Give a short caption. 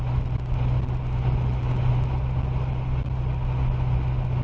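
Steady cabin drone of a Socata Rallye MS880B's four-cylinder piston engine and propeller during a steep approach to land.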